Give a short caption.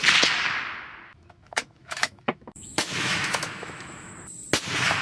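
Suppressed .308 Winchester bolt-action rifle firing a string of about five shots, each a sharp crack trailing off in a long echo. Short metallic clicks between the first shots are the bolt being cycled.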